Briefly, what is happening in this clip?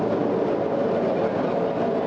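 Diesel locomotive rolling slowly past at close range, its engine running steadily.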